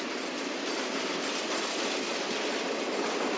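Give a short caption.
Double-stack intermodal freight cars rolling past at close range: a steady rumble of steel wheels on rail.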